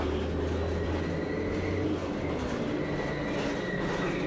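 Cabin ride noise of a 2007 Orion VII diesel-electric hybrid transit bus in motion. A low drone fades about two seconds in, and a thin, steady high whine runs over a dense, loud rumble and rattle.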